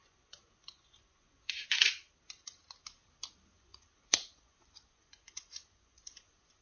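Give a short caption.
Sparse small metal clicks and scrapes as the retaining clips are worked off a euro-profile lock cylinder's cores.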